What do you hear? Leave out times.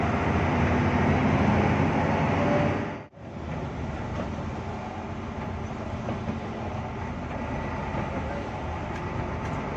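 Hino AK8 bus's six-cylinder turbo-diesel engine running under way, heard from inside the cabin together with road noise, its pitch rising and falling as the bus gathers and loses speed.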